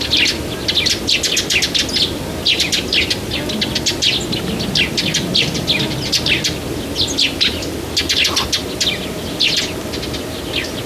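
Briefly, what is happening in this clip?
Small songbirds chirping and singing: many short, high notes and quick trills following close on one another.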